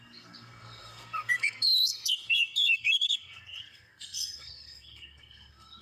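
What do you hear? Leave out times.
Male Oriental magpie-robin (kacer) singing loudly in short bursts of rapid, sharp, high notes, the 'tembakan' shots.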